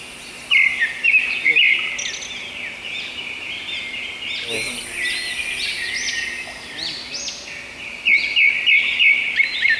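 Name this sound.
bird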